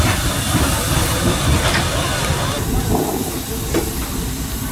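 Narrow-gauge steam locomotive standing with steam hissing steadily, with a few faint knocks.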